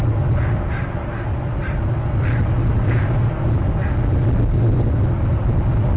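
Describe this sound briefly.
Steady low rumble of wind on an outdoor camera microphone.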